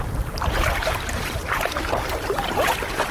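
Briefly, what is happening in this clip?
Kayak paddle strokes.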